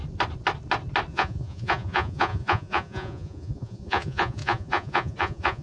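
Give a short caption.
Knife chopping salad vegetables on a cutting board.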